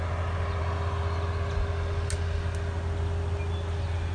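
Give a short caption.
Steady low mechanical hum with a faint held tone above it, and a few light clicks.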